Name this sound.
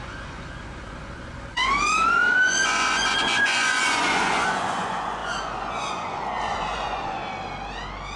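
police siren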